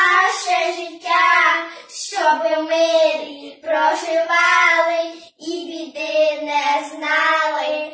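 Two children singing a Ukrainian Christmas carol (koliadka) unaccompanied, in sung phrases with short breaths between them.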